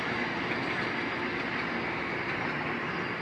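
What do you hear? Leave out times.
Diesel locomotive of a Metrolink commuter train idling: a steady engine hum under a constant hiss that fades slightly.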